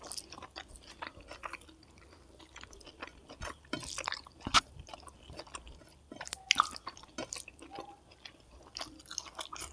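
Close-miked chewing of rice and squid roast eaten by hand: irregular wet mouth clicks and smacks, with a couple of louder ones in the middle.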